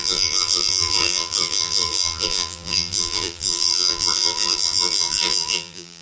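Metal spoon clinking quickly and repeatedly against the inside of a drinking glass while stirring cornflour into water to make a thickening slurry, each clink leaving a short glassy ring; the stirring stops about five seconds in.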